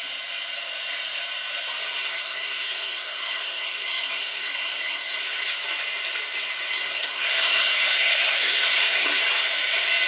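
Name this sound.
water tap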